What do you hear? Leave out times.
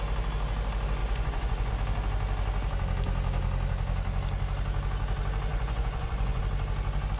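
Diesel engine of a Thaco truck overloaded with acacia logs, running steadily under the heavy load.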